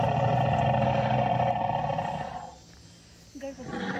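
Recorded big-cat roar played through an outdoor loudspeaker; one long roar that cuts off almost three seconds in.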